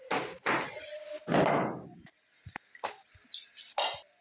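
A series of knocks and thuds of things being handled and put down, the loudest and longest about one and a half seconds in, with a few lighter clicks later.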